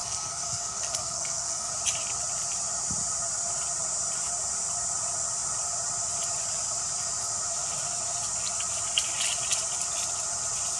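Steady chorus of forest insects: a continuous high buzz with a lower drone beneath it. A few faint clicks and crackles come near the end.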